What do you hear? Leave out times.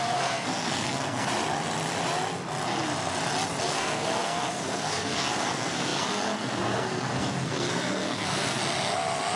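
Many demolition derby cars' engines revving up and down at once, with a few sharp crunching impacts as the cars ram each other.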